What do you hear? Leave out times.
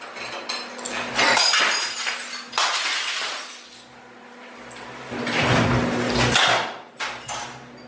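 Glassware and ceramic mugs being smashed with a bat.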